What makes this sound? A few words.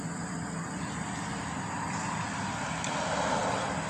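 ambience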